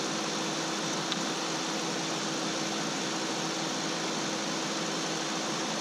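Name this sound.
car engine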